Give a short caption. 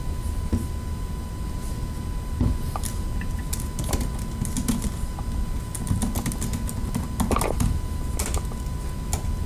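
Typing on the built-in scissor-switch keyboard of an M1 MacBook Pro: faint, irregular key taps as a password is entered.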